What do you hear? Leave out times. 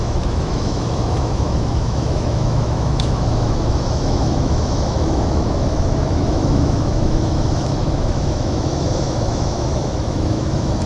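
Steady low rumble of wind on the microphone over open water.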